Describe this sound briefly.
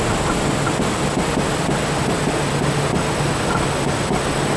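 Stylus tip tapping and ticking against a tablet screen during handwriting.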